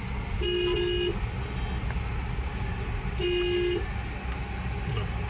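Vehicle horn honking twice, each blast about half a second long and about three seconds apart, over the steady low rumble of a car running in slow traffic.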